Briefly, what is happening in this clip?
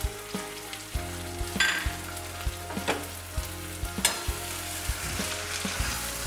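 Sliced onions sizzling in hot oil in an aluminium karahi, stirred with a metal spatula that clicks and scrapes against the pan; the onions are frying toward a reddish-brown.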